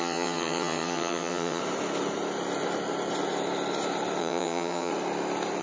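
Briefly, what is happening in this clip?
A small motor or engine running steadily, a constant hum with several held tones over a hiss.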